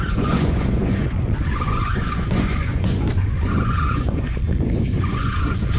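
Wind buffeting the camera microphone: a steady, loud, rough low rumble with an irregular flutter.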